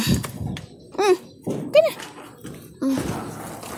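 Tuxedo cat meowing four times in short, rising-and-falling calls, the begging meows of a hungry cat. A thump sounds at the very start.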